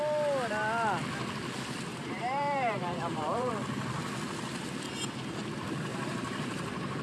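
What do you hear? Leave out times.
Crew hauling a fishing net by hand on a boat at sea: a steady noise of the boat and sea water.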